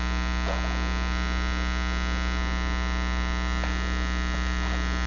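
A steady electrical mains hum in a quiet room. A few faint, brief touches come from fingers handling a cleaning patch and jag on a steel bench.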